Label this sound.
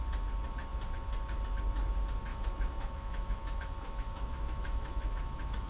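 keyboard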